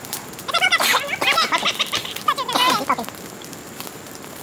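Baby chipmunks squeaking: a quick run of high, wavering cries about half a second in, lasting a couple of seconds.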